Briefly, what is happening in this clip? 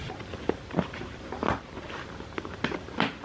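Leather seat cover being handled: rustling, creaking and crinkling as it is pressed, stretched and smoothed, with sharp clicks as upholstery pins are pushed in and moved.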